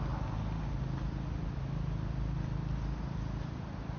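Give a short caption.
Steady outdoor background: a low rumble under a constant high-pitched insect drone, with a few faint ticks.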